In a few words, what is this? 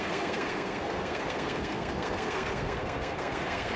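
steam locomotive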